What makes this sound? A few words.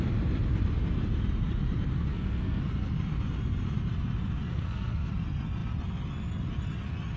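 crowd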